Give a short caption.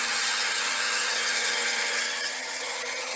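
Portable swing-blade sawmill's 13 hp engine running steadily at working speed while its circular blade saws along a log, the note shifting slightly a few times as the cutting load changes.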